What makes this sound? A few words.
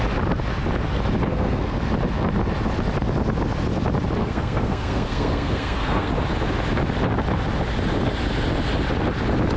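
microphone wind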